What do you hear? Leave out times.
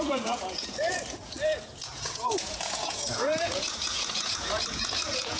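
Voices of players calling and shouting at a distance, too far off to make out words. Frequent sharp clicks and rattles run through it.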